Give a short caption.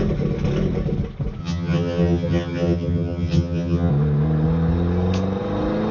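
Mazda Miata's four-cylinder engine running, heard from inside the cabin.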